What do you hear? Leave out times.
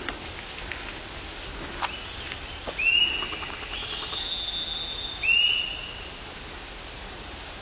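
Forest songbirds singing.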